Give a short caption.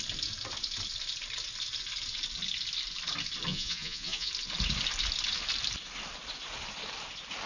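Food frying in hot oil.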